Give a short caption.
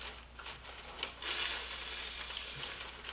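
Crinkling bag and crackling dry birch bark as handfuls of bark are pulled out of a tightly packed bag. Soft rustling throughout.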